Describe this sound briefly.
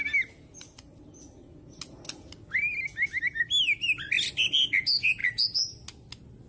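Oriental magpie-robin (kacer) singing: loud bursts of rapid whistles, trills and sharp clicking notes, separated by short pauses.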